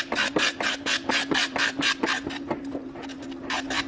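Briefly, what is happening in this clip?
Surface grinder grinding a Damascus steel kitchen-knife blade.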